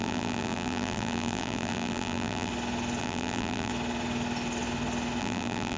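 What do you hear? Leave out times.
Steady mechanical hum and whir from the 16mm film transfer machine running, unchanging in pitch and level, with no game sound.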